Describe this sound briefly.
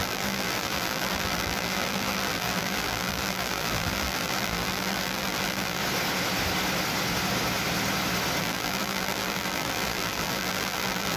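Aquarium filter and air stones running: a steady hum under constant bubbling and hissing of air in the water.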